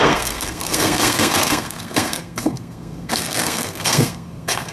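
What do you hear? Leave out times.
Roasted nuts crackling and a plastic zipper bag crinkling as a wooden rolling pin is pressed back and forth over them to crush them, with a few sharper knocks in between.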